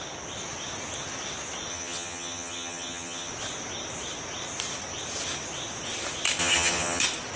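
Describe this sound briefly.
Blade chopping at palm stalks.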